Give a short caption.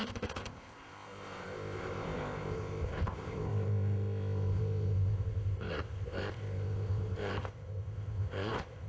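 Citroën DS3 Racing's turbocharged four-cylinder petrol engine revved repeatedly while the car stands still, heard close to its twin tailpipes, the pitch climbing and dropping back with each blip.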